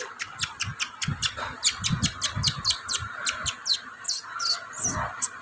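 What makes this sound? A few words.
puppy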